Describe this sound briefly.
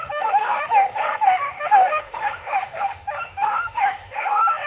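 A pack of beagles baying together, many dogs' voices overlapping in a continuous chorus of bays and yips.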